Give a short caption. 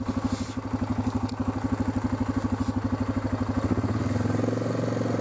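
Small handlebar-steered vehicle's engine idling with a steady rapid pulse.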